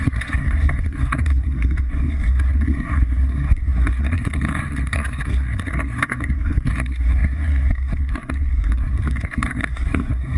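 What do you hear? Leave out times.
Liteville 301 full-suspension mountain bike descending a rough, rocky singletrack at speed: dense irregular rattling and clattering of the bike over the ground, over a constant heavy rumble of wind buffeting the frame-mounted microphone.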